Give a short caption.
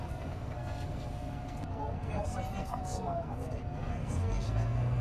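Volvo B9TL double-decker bus's six-cylinder diesel heard from inside the upper deck.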